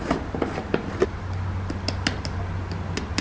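A string of light clicks and taps as flour is tipped from a jar into a metal mesh sieve resting on an enamel bowl, over a low steady hum.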